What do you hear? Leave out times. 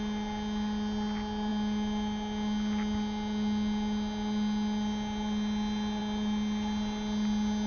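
Stepper motor driving a linear stage along its screw at a steady homing speed, giving an even, steady hum.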